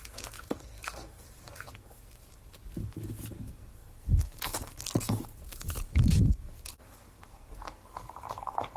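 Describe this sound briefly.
Samoyed crunching a fry.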